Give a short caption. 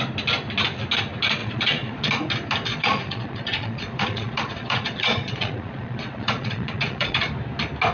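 Spokes of a motorcycle spoked wheel being tensioned and trued: rapid, irregular metallic clicking in runs.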